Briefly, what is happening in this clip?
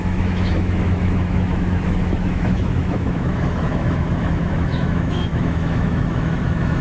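Auto-rickshaw engine running steadily at cruising speed, heard from inside the open cab with road and traffic noise around it.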